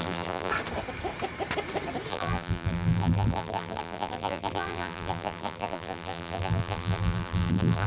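A flock of domestic chickens clucking in many short, overlapping calls while they feed, with scattered sharp ticks of beaks pecking among chopped greens. Two low rumbles come through, about two and a half and seven and a half seconds in.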